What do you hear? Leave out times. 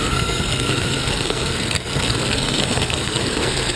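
An RC car driving across asphalt, heard from a camera mounted on its own body. Steady loud drivetrain and tyre noise, with a faint whine that rises and falls as the car speeds up and slows down.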